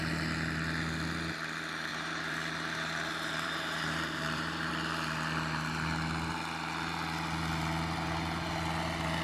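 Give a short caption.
Kubota M6040SU tractor's diesel engine running steadily under load as it works a flooded paddy.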